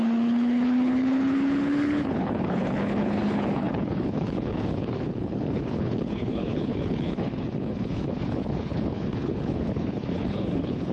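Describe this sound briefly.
Boss Hoss motorcycle's Chevrolet V8 heard from the saddle on the move.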